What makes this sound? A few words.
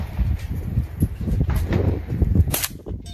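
rifle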